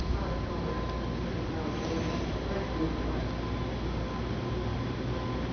19th street Bart station, downtown Oakland
19th street Bart station, downtown Oakland
Oakland, CA, USA, 20 November 2010, 02:12